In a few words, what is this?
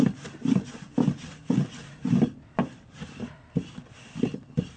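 rolling pin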